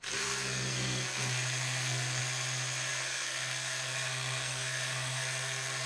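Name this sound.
vibrating tool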